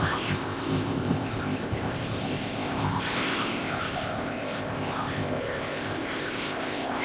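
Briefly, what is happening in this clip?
Several racing hovercraft running at once over the water. Their engines and propellers make a steady loud drone of overlapping tones that rise and fall in pitch.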